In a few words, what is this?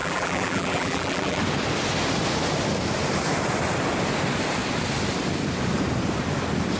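ocean waves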